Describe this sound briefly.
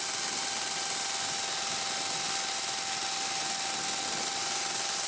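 VST Shakti 130 DI power tiller's single-cylinder diesel engine running as the tiller works the soil. Its pitch holds steady.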